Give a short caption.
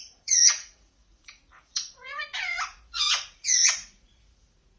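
Rose-ringed (Indian ringneck) parakeet vocalizing: a string of about seven short, high calls that slide in pitch, coming in bursts with short gaps between.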